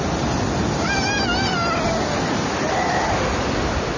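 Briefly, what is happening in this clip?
Small waves washing on a sandy beach.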